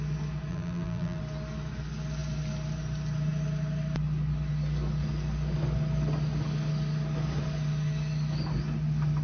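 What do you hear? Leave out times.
A John Deere 245 excavator's diesel engine runs steadily under digging load, with a thin hydraulic whine that comes and goes.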